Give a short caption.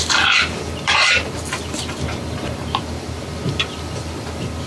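A kitchen knife cutting garlic cloves on a cutting board.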